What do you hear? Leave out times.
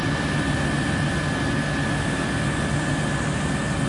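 Helicopter heard from inside the cabin: engine and rotor running steadily, a low drone under a steady high whine.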